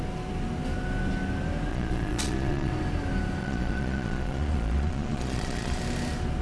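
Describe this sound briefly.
Cabin sound of a Scania Citywide LFA articulated CNG bus in service: a steady low engine and road rumble with whining tones that slowly rise and fall in pitch.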